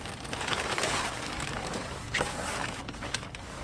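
Plastic bag rustling and fabric handling as a folded black fabric seat cover is pulled out of its packaging, with faint scattered crackles.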